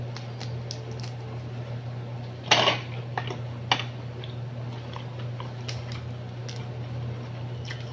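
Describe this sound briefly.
Cooked mud crab being picked apart by hand and eaten: scattered sharp cracks and clicks of shell, with wet squishing and chewing.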